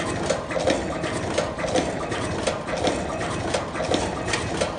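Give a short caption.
HR-602 automatic double-end wire crimping machine running in production: its presses, cutters and wire feed make a fast, even rhythm of metallic clacks over steady machine noise.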